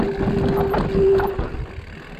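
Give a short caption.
Mountain bike riding over a rocky trail: steady wind rush on the microphone with tyre noise and knocks and rattles from the bike over the stones.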